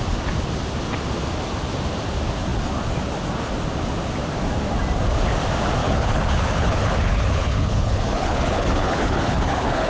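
Steady rushing of a waterfall and its churning pool, growing louder about halfway through.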